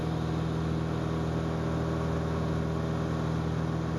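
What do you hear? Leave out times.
Steady drone of an airplane's engines heard from inside the passenger cabin: a loud, unchanging low hum with several steady tones over an even rush of air noise.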